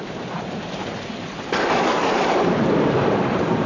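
Thunderstorm: steady rain, then a sudden loud thunderclap a little under two seconds in that slowly dies away.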